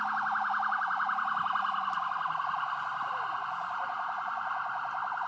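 Police siren sounding steadily in a fast, rapidly pulsing warble.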